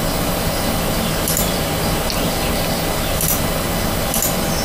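Four faint, isolated clicks from a computer keyboard and mouse, over a low steady room hum.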